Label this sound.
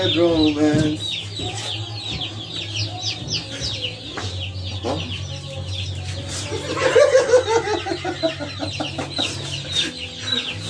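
clucking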